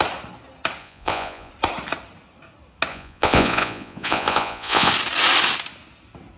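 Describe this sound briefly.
Consumer aerial fireworks going off in quick succession.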